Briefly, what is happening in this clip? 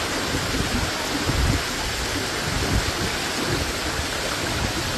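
Waterfall pouring down a cliff into a pool: a steady rush of falling water.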